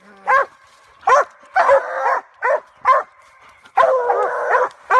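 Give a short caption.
Treeing Walker coonhounds barking treed at a tree: a steady run of short barks mixed with a few longer, drawn-out calls. This bark tells the hunters that a raccoon is up the tree.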